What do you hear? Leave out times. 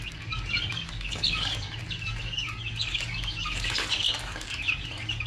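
A flock of birds chirping densely and without a break, over a steady low hum, with three louder brief sounds.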